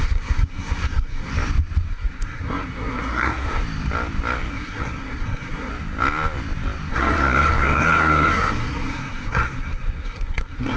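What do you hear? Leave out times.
KTM 250 SX-F four-stroke single-cylinder motocross engine revving hard and backing off again and again, its pitch rising and falling with each throttle and gear change, heard from a helmet-mounted camera.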